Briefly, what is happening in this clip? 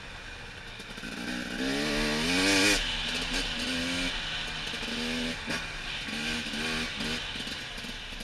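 Dirt bike engine under a rider's throttle, repeatedly revving up and falling back in pitch through the gears.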